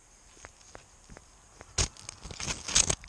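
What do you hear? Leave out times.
Close scuffing, crackling and knocking picked up by a GoPro worn by a cat as the cat moves. There are a few scattered clicks.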